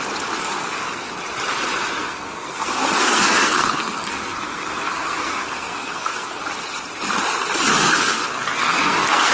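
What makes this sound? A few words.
ocean waves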